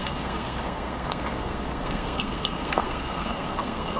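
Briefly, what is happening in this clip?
Small lake waves lapping steadily, with scattered short sharp ticks and splashes.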